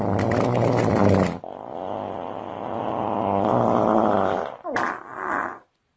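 Long, loud farting with a low buzzing rasp; it breaks off about one and a half seconds in, starts again, then ends in two short bursts near the end.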